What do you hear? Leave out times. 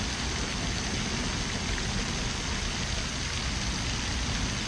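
Steady outdoor background noise: an even hiss with a low rumble underneath and no distinct events.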